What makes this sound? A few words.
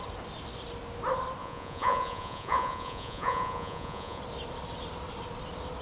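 dog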